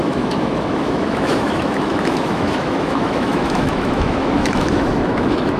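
Steady rush of a shallow, fast river running over cobbles and stones, with a few light clicks in the last couple of seconds.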